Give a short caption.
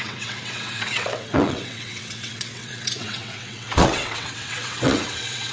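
Motorized toy train running.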